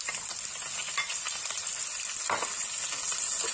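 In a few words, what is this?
frying oil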